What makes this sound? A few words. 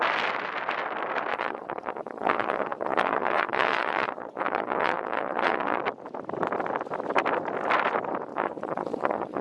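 wind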